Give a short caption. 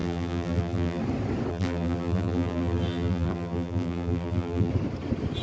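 Steady outdoor street noise: an even rumble and hiss of passing traffic and wind on the microphone, with no distinct events.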